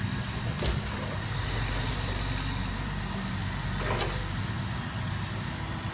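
Grapple loader truck's engine running steadily as the hydraulic boom works. Debris crashes about a second in, and there is another clattering impact about four seconds in as the grapple dumps its load and swings back into the debris pile.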